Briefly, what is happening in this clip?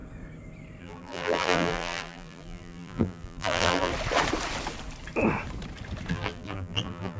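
A hooked flounder splashing at the water's surface beside a kayak as it is netted.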